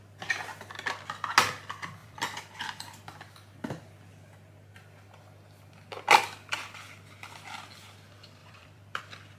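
Cardboard advent-calendar packaging being opened and a boxed product taken out: rustling and scraping of card with several sharp clacks, the loudest about one and a half seconds in and another about two-thirds of the way through.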